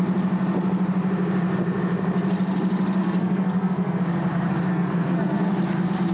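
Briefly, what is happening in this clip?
Boat engine running steadily at a low, even pitch.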